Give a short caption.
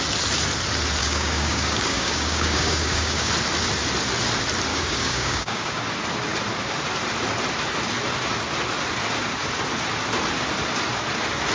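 Heavy rain pouring down steadily, a dense even hiss.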